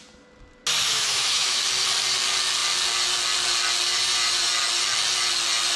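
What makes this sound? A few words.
welder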